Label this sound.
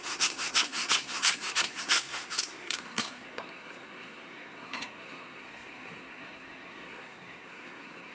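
rasping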